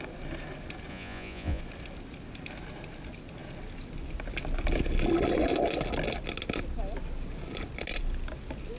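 Muffled underwater noise, low and even at first. A louder muffled stretch comes about five and a half seconds in, and a few sharp clicks follow.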